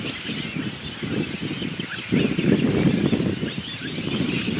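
Wind rumbling and buffeting on the microphone, louder in the middle, with faint bird calls chirping in the background.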